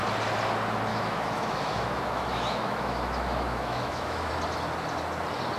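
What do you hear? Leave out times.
Wind rushing through forest foliage, a steady hiss with uneven low rumbling gusts on the microphone.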